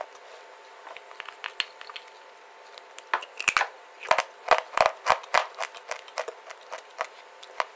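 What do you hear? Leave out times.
Clay bars being bitten and chewed close to the microphone: sharp, crisp crunches and cracks.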